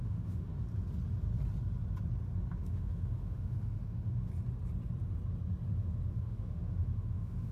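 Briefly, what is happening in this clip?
Car cabin rumble from the engine and tyres of a car driving slowly, a steady low drone.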